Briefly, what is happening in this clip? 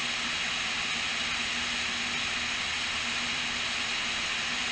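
Cessna O-2A push-pull twin in steady cruise, its piston engines and propellers droning evenly under a heavy rush of wind over the wing-mounted microphone, with a steady low hum underneath.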